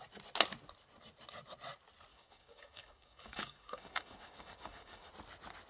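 Small hand saw cutting through a dead branch with quick, even back-and-forth strokes, the teeth rasping on the dry wood. A few sharp cracks break in, the loudest about half a second in.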